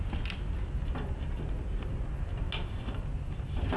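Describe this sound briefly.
Small scattered clicks and taps from hands handling the helicopter blade, about ten in all, over a steady low rumble.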